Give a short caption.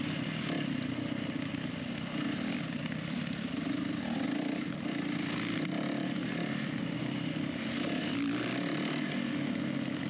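Yamaha WR450F single-cylinder four-stroke dirt bike engine running under way, heard from on the bike.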